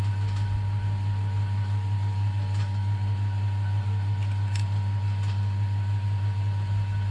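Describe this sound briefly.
Metal shaper running under power and taking a cut, with a steady low motor hum.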